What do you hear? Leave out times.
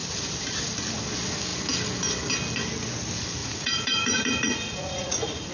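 Chopped onions and tomatoes sizzling on a large flat iron tawa while a metal spatula stirs and scrapes them across the hot plate.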